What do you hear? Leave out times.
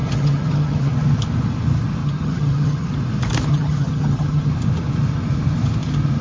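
Steady low mechanical hum of a rooftop HVAC unit running.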